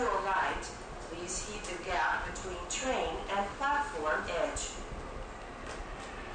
MRT GuanDu Station (Tamsui Line) - MRT Tamsui Line (From ChungYi Station to GuanDu Station)